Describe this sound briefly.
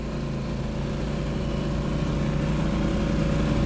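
Quad ATV engine running steadily, growing gradually louder.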